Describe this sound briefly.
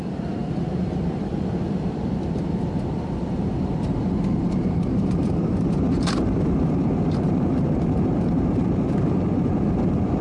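Airbus A320-232's IAE V2500 jet engines spooling up to takeoff thrust, heard inside the cabin.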